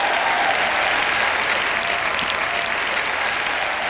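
Large arena audience applauding steadily.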